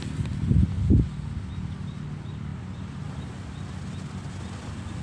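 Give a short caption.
A lit firecracker fuse fizzing faintly and steadily as it burns down.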